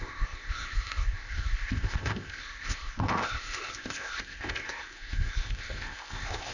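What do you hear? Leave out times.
Water sloshing and slapping against a boat's hull, with light clicks and ticks of a conventional jigging reel being cranked steadily to wind up a hooked fish.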